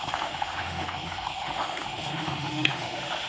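Mutton gravy curry boiling in a pot, a steady bubbling and popping, with one sharp click about two and a half seconds in.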